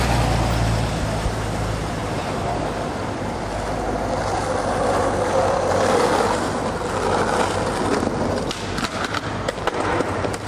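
Skateboard wheels rolling over street pavement with a continuous gritty roll, over a low hum of car traffic early on. From about eight and a half seconds in come several sharp knocks.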